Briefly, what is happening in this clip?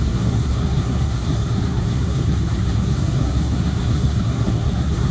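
Boeing B-17G Flying Fortress's Wright R-1820 Cyclone nine-cylinder radial engines idling steadily with the propellers turning, a loud, even low drone.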